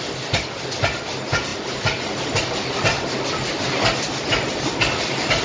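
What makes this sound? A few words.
gas engine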